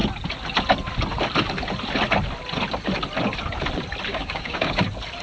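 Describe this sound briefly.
Small wooden open sailing boat under way in a breeze: water splashing and slapping irregularly against the hull, with wind buffeting the microphone as a low rumble.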